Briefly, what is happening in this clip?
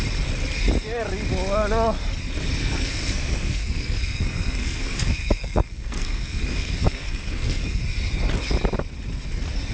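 Mountain bike descending a dirt trail at speed, heard from a camera on the rider: wind buffeting the microphone and tyres on loose dirt, with sharp knocks from the bike over bumps and a steady high buzz.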